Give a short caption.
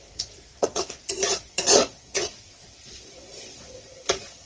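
Dried red chillies sizzling as they hit hot oil and panch phoron in a metal kadai.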